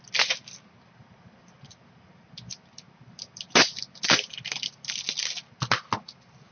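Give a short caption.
Crackling and clicking of trading-card packaging and hard plastic card cases being handled: a scattered string of short crackles and taps.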